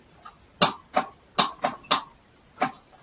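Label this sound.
bicycle wheel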